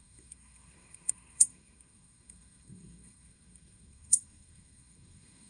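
Small metal watchmaker's tool clicking against the parts of a watch movement and its calendar dial: five short, sharp ticks, the loudest about one and a half seconds in and another about four seconds in, with a faint thin metallic ring in between.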